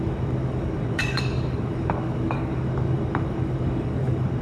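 A ceramic plate set down on a cutting board with two quick ringing clinks about half a second in, followed by three lighter taps of a knife cutting a tomato on the plastic board. A steady machine hum runs underneath.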